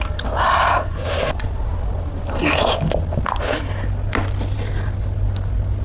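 Close-miked eating sounds: a metal spoon scraping and clicking in a wooden bowl of oatmeal, with chewing and wet mouth sounds, over a low steady hum.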